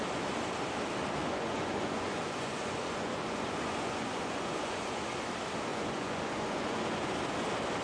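Heavy rain pouring steadily during a storm, an even hiss with no change in strength.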